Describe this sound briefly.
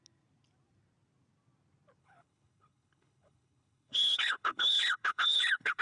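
Grey francolin (teetar) calling.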